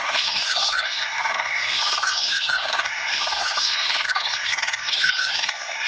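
A flock of northern pintails calling: many overlapping high calls that rise and fall, with short whistled notes scattered all through.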